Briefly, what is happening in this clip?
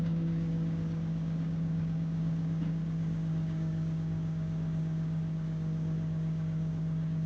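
Backhoe diesel engine running steadily as its boom carries a suspended air-conditioning unit.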